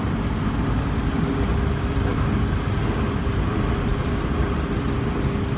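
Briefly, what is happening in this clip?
Steady low rumble of street traffic with a faint constant hum.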